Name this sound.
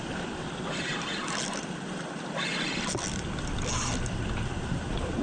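wind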